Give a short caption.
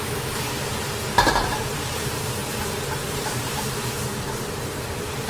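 Egg and shredded vegetables sizzling in an oiled wok, being stirred continuously with a metal spoon to break the egg into small curds.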